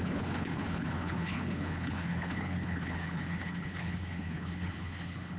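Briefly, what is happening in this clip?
Case IH 5150 Maxxum's straight-piped six-cylinder diesel running steadily under load as it pulls a 20-disc offset disc harrow.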